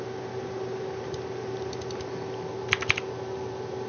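Light clicks of small hand-handling on a repair bench, a few scattered ones and then a short cluster about three seconds in, over a faint steady electrical hum.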